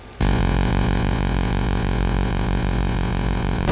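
A steady electrical buzzing hum, rich in overtones, that switches on abruptly about half a second in and holds unchanged.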